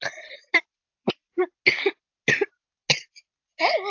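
A person coughing in a run of about eight short coughs, the last one drawn out with some voice in it.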